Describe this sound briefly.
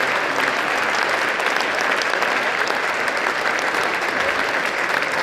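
Audience applauding, a long round of clapping that slowly grows quieter.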